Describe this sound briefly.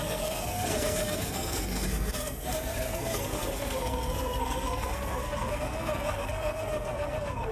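Electric motor and gear drive of a 1/10-scale RC rock crawler whining as it drives over rocky ground.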